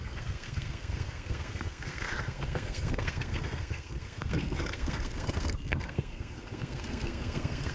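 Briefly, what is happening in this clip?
Wind buffeting the action camera's microphone while a mountain bike rides a trail, a steady low rumble with tyre noise and scattered clicks and rattles from the bike over rough ground.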